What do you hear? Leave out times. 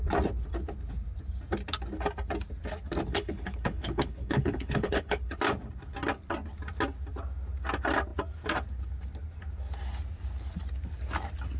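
Hand tools and metal engine parts clicking and knocking in a quick, irregular run as parts are worked back together.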